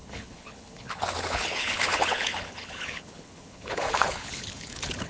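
Hooked bass thrashing and splashing at the water's surface, in two bursts: a long one about a second in and a shorter one near four seconds.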